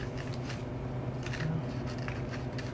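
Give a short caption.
Light rustling and small clicks of flower stems and foliage being handled and worked into a floral arrangement, over a steady low hum.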